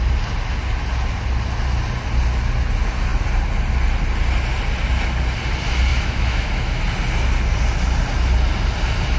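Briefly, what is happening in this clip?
Deep, steady rumble of a large container ship's engines passing close by.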